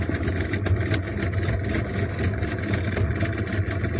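Outboard motor running steadily at trolling speed, an even low drone.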